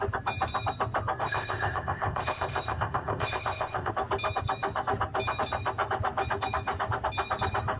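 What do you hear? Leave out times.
Miniature live steam locomotive running with a steady rhythmic beat.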